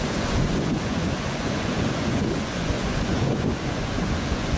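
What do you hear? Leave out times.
Heavy storm surf breaking and washing up a beach, with strong wind buffeting the microphone.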